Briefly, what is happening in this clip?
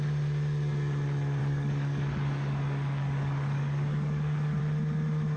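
Tohatsu 25 outboard motor running under way at a steady speed.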